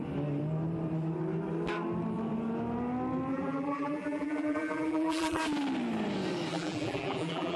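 Stunt motorcycle's engine running at a steady pitch, then revving up steadily for about four seconds before dropping back sharply, with a short hissing burst just before the drop.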